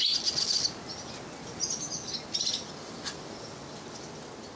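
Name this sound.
swallow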